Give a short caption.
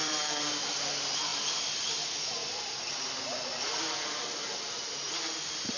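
Hexacopter drone's six electric motors and propellers whining in flight.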